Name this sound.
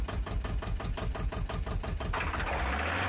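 tractor engine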